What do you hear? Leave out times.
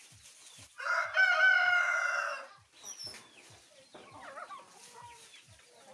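Roosters crowing.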